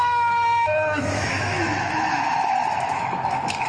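Horror show soundtrack: a shrill held voice-like note for about a second, then a long harsh screech.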